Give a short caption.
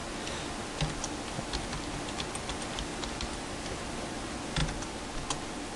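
Computer keyboard keys clicking as someone types slowly, a few irregular keystrokes at a time, over a faint steady hiss.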